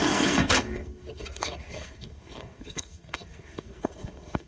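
A brief rustle, then faint scattered clicks and taps from handling a plastic toy wrestling ring while stickers are put on its side.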